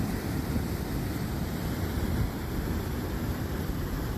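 Whitewater of the Merced River rushing through a granite chute at the brink of Nevada Fall: a loud, steady rush of water.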